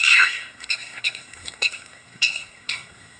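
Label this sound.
bird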